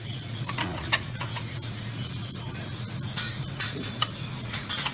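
Busy buffet restaurant noise: a steady low hum and hiss, with scattered sharp clinks of plates and serving utensils.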